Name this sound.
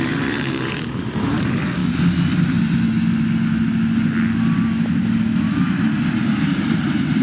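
motocross bikes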